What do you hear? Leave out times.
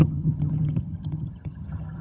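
Muffled underwater water noise picked up by a submerged phone: a low, rumbling wash with gurgles, broken several times by sharp knocks.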